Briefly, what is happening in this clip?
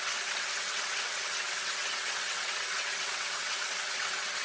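Steady, even hiss with a faint constant hum underneath; no separate strokes or knocks stand out.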